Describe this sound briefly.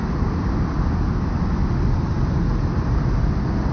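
Steady road and traffic noise while driving on a highway: tyre and engine rumble, swelling a little now and then.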